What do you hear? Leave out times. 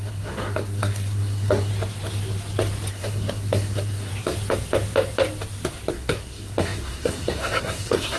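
Wooden spatula tapping and scraping on a non-stick pan in many quick, irregular strokes as it mashes a chicken stock cube among stir-frying chicken pieces, which sizzle faintly. A steady low hum runs underneath.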